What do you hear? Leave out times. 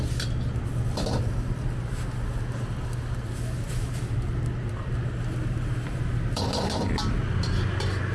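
Metal ladle scraping and clanking rapidly against a carbon-steel wok as food is stir-fried, over a steady low hum.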